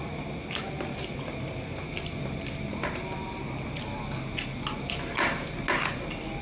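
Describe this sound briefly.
A man eating saucy noodles with his fingers: soft chewing with short wet smacks and clicks, over a faint steady hum.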